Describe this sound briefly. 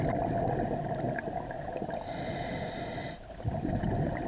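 A scuba diver breathing through a regulator, heard underwater.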